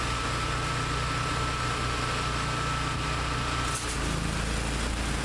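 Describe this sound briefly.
Engines of a trailer-mounted pressure washer and wastewater recovery vacuum running steadily.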